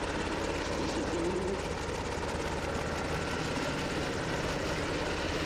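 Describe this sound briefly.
Sikorsky S-70C helicopter running steadily, its rotor and twin turbine engines making a continuous loud sound that holds an even level throughout.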